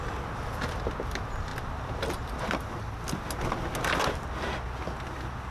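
Knocks and scrapes of a heavy carpeted pine-and-plywood sleeping platform being flipped up and pulled out of an SUV's cargo area, a run of separate knocks with the loudest about three and a half seconds in, over a steady low hum.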